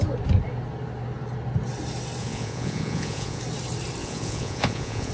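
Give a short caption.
A few sharp clatters of kitchen items.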